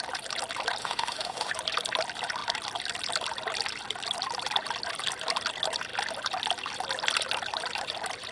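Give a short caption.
Shallow stream water trickling and babbling steadily, a light, bright rush of many small splashes with no low rumble.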